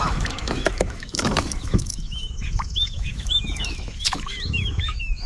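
Knocks and rustling of handling in a small boat, with a bird singing a quick run of short, arching chirps through the second half.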